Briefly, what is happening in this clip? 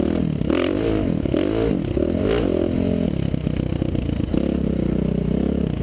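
2012 KTM 450 SX-F's single-cylinder four-stroke engine, heard from a helmet camera, revving up and down as the bike accelerates, shifts and slows around a motocross track.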